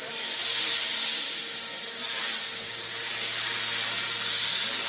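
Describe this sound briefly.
Align T-Rex 450 electric RC helicopter in flight.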